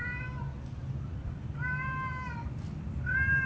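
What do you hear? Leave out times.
Male stray cat meowing loudly and repeatedly in courtship, calling to a female cat.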